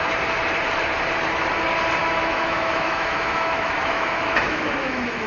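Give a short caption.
1970 Waken-Maro 8-A engine lathe's headstock running with the spindle and large four-jaw chuck turning: a steady whine of several tones.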